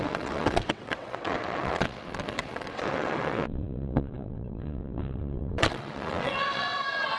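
Skateboard riding a mini ramp: polyurethane wheels rolling with a rough rumble, broken by repeated sharp clacks and knocks of the board and trucks hitting the ramp and its metal coping.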